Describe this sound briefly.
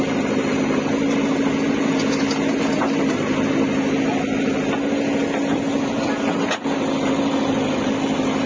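JCB 3DX backhoe loader's diesel engine running steadily at working speed with a constant drone while the backhoe digs and dumps soil.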